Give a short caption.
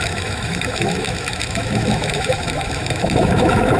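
Scuba diver's breathing heard underwater.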